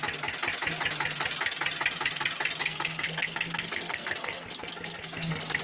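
Diesel tractor engine idling steadily, with an even, rapid beat of firing pulses.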